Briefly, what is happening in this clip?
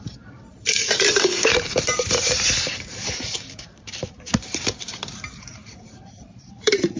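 Glass jar and its bamboo lid being handled.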